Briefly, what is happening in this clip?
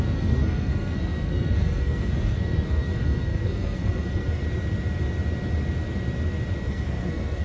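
Boeing 787-10 airliner's jet engines during takeoff: a loud, steady low rumble with a steady high whine on top, slowly getting quieter.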